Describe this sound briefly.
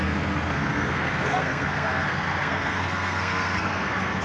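Road traffic with a steady low engine hum running underneath.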